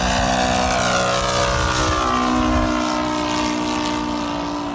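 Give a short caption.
Seagull Extra 300 radio-controlled aerobatic model plane's engine and propeller in flight, the pitch repeatedly swinging up and down as it makes passes and manoeuvres.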